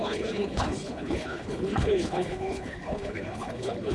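Two punches from boxing gloves landing, sharp thuds about a second in and again at two seconds, over low crowd chatter.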